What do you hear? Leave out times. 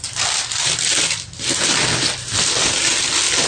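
Clothes being pulled out and unfolded: a run of rustling, crinkling swishes of fabric being handled.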